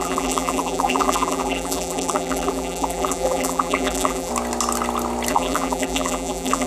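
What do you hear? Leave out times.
Ambiano single-serve pod coffee maker brewing: a thin stream of coffee trickling and dripping into a ceramic mug over a steady hum.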